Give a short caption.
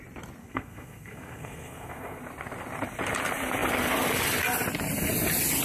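Mountain bike rolling down a dirt and rock trail toward and past the camera.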